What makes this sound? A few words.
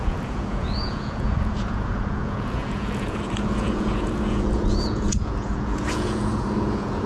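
car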